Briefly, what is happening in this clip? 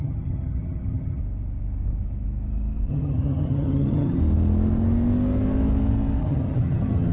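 Triumph Tiger 850 Sport's three-cylinder engine heard from the rider's seat, revving up and down through gear changes.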